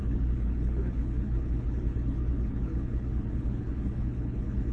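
Steady low rumble with a constant hum from running machinery.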